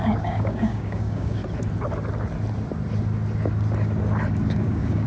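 Small dogs making faint, brief whimpering sounds while being petted, over a steady low hum.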